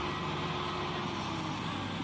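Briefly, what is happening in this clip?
Massey Ferguson 385 tractor's four-cylinder diesel engine working hard under heavy load.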